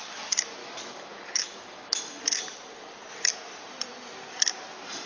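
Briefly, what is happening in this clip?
About a dozen sharp, irregular clicks and ticks over a steady faint hiss: the graphite vanes and rotor of an opened rotary-vane vacuum pump being handled and turned by hand.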